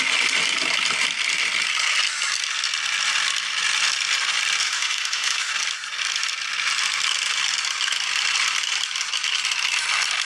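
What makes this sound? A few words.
hand mixer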